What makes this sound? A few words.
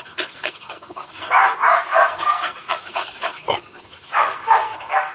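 dog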